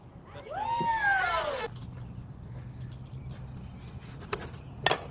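A softball bat striking the ball near the end: sharp cracks, the first the loudest, with a smaller tap just before. About half a second in, a loud drawn-out call whose pitch rises and then falls lasts just over a second.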